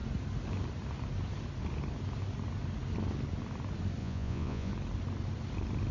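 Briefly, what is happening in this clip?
Munchkin cat purring steadily, a low, fast rumble with no break, while it kneads contentedly.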